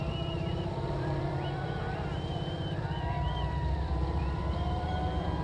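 Off-road wrecker's engine running steadily under load as it climbs a steep rock chute towing another vehicle, with voices from the crowd calling out over it.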